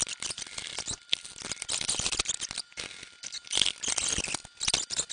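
Hard plastic parts of a BuyAta M1 toy tank being handled and fitted together by hand: a run of small clicks, rattles and scrapes in short irregular clusters.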